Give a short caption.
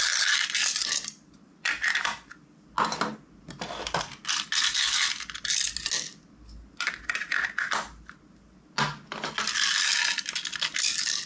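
Clear slime being squished, folded and stretched by hand.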